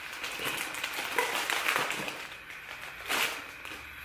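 Clear plastic packaging crinkling and rustling as it is handled, with a louder crinkle about three seconds in.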